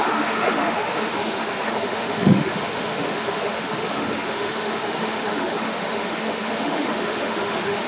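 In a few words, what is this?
background noise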